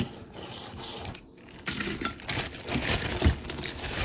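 Rustling and crinkling mixed with many small clicks and knocks as hands rummage for the next loose die-cast toy car.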